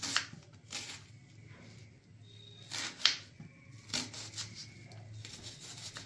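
Kitchen knife cutting an onion on a chopping board: a few irregular knocks of the blade, the strongest about halfway through, over a low steady hum.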